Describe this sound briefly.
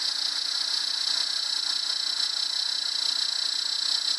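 Compact router spindle on a small CNC gantry mill running at high speed while milling a metal plate clamped in a vise.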